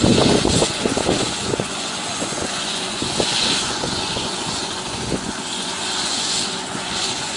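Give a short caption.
Light turbine helicopter running on the ground with its main rotor turning, a steady high whine over the rotor and engine noise.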